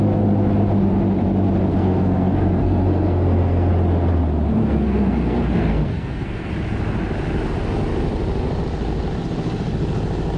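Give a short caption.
Aquanami Jetangler Pro jet kayak's engine running under way with a steady low drone.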